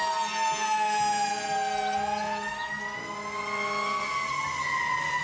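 Fire engine siren wailing: one slow sweep that falls in pitch, climbs back up, and cuts off suddenly near the end.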